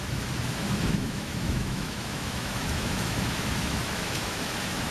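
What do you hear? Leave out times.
Heavy rain drumming on corrugated roof sheets as a steady hiss.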